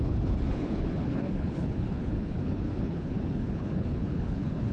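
Steady rush of river water pouring over a dam spillway, with wind buffeting the microphone.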